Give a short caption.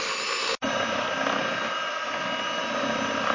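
Electric hand mixer running steadily, its beaters whirring through strawberry cream-cheese filling in a stainless steel bowl.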